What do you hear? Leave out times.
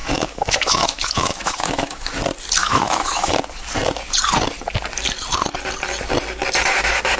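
Thick freezer frost being scraped and crunched: a continuous, busy run of crisp crackles and scrapes.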